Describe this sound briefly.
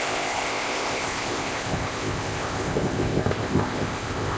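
A 2015 Nissan X-Trail's four-cylinder engine idling steadily, heard as an even mechanical hum.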